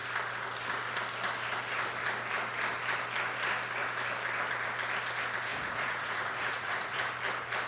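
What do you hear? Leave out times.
Applause from the members of a legislative chamber: many people clapping steadily, with a low steady hum underneath.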